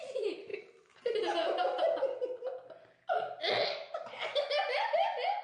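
Hearty laughter in three long bouts, the middle and last ones the loudest.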